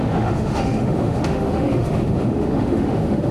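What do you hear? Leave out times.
Steady running noise of a CP 9500-series metre-gauge diesel railcar heard from its front cab: engine drone and wheels on the rails, continuous and even.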